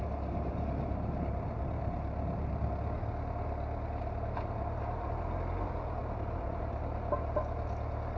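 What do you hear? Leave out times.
Motorcycle engine running at low, steady revs.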